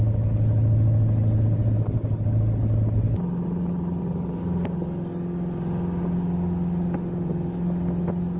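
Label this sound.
boat engine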